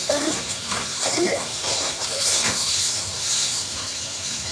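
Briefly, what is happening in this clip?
Metal spatula stirring and scraping a steel kadai of okra and potato frying in oil, with scattered clinks against the pan over a steady sizzling hiss.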